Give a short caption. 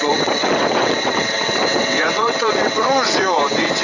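Bernina Express train of the Rhaetian Railway running on a tight curve, its wheels squealing against the rails in a steady high screech over the rumble of the carriages, heard from inside a carriage.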